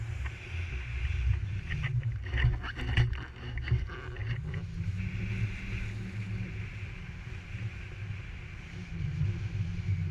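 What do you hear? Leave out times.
Wind buffeting an action camera's microphone on a selfie stick during a downhill ski run, a heavy uneven rumble with the hiss of skis sliding on packed snow.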